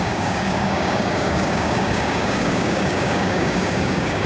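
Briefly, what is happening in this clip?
Freight train's boxcars and tank cars rolling past close by: a loud, steady noise of steel wheels running on the rails, with a few sharp clicks along the way.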